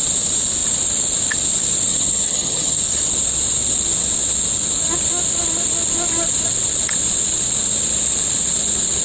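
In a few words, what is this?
insects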